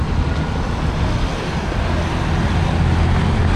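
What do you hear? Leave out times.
A motor vehicle's engine running close by, growing gradually louder, over a steady wash of street noise.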